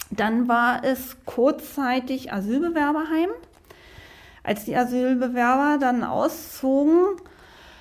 ziemendorf - im pferdeparadies
Produktion: Deutschlandradio Kultur/Norddeutscher Rundfunk 2009
Ziemendorf, Germany